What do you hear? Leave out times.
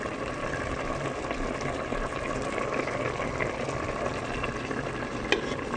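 Pot of chicken paksiw simmering in its broth over a steady faint hum.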